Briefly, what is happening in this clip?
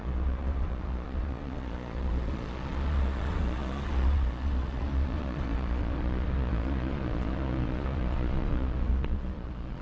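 Street traffic: cars passing on a city street over a steady low rumble.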